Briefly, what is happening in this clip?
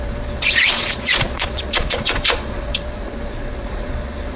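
Budgerigar.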